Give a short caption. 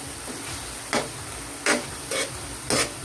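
Sweet potato cubes deep-frying in oil in a wok with a steady sizzle.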